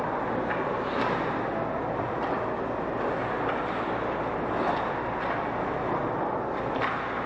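Ice hockey rink game sound: a steady hum of skates scraping the ice and arena noise, broken by several sharp clacks of sticks and puck. The loudest clack comes near the end.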